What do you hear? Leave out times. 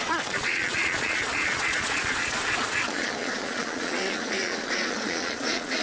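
A flock of domestic ducks quacking.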